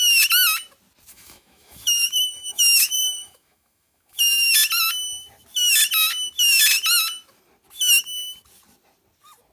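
Squeaky tennis ball squeaking as a Caucasian Shepherd puppy chews it. The squeaks are high-pitched and come in about six quick clusters.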